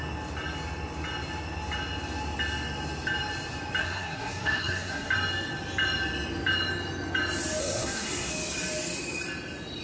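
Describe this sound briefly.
Tri-Rail commuter train pulling into the platform.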